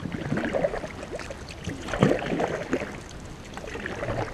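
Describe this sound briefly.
Canoe paddle strokes in lake water.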